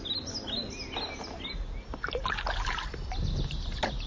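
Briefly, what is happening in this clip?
Small songbirds singing and chirping in quick repeated notes.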